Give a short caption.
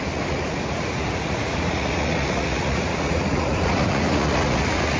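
Ocean surf washing on a sandy beach, with wind on the microphone.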